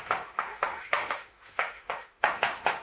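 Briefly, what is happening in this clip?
Chalk writing on a chalkboard.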